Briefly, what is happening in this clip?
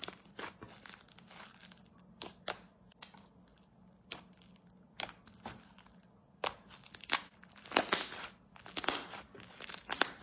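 Fluffy butter slime being squished, stretched and pressed by hand: irregular sizzling crackles and small bubble pops as air pockets in the slime burst, coming in uneven clusters.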